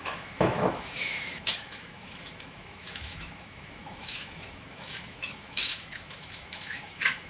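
Hard-boiled eggs being shelled by hand: irregular small cracks and crackles of eggshell breaking and peeling away.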